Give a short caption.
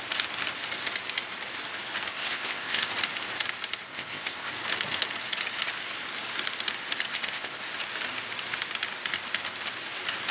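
HO-scale model freight cars rolling past on sectional track: a steady rolling rumble full of rapid clicking as the wheels cross the rail joints, with a high wavering squeal that comes and goes.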